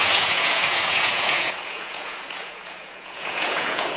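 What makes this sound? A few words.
applause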